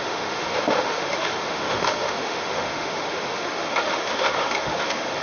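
A handful of light clicks and taps, spaced a second or two apart, as small parts of a dismantled camping stove and cookware are handled and set down on a wooden picnic table, over a steady faint outdoor hiss.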